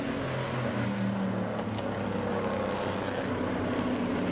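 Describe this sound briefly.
Several hobby-class race pickup trucks running together, engines revving. Their pitch rises and falls again and again as they accelerate and lift around the track.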